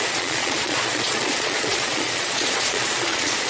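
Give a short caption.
Rain falling steadily, with many separate drops ticking and splashing into standing water.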